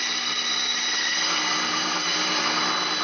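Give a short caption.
Benchtop band saw running and cutting through a 2x6 wooden block, which is being turned on a pivot-bolt circle jig to saw out a circle. The motor and blade make a steady tone, with the noise of the cut over it.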